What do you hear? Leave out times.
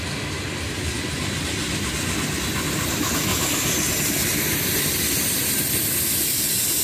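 Freight cars of a ballast train rolling past, a steady rumble with the clickety-clack of wheels over the rails.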